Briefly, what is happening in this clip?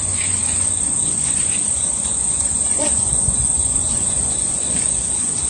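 Insects in the garden trilling in a steady, unbroken high-pitched chorus, with faint low rustling beneath.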